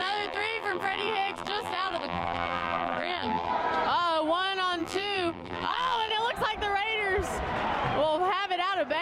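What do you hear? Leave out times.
Basketball being dribbled and bouncing on a hardwood gym floor during live play, with shouting voices in a large, echoing gym.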